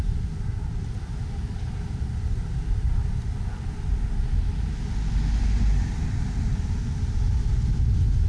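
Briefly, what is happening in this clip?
Street traffic: a steady low rumble of road vehicles.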